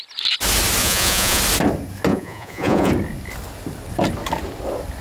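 Chainsaws being lifted out of a packed row, their hard bodies and handles knocking together in several sharp clunks. A loud rush of noise about half a second in lasts roughly a second before the clunks.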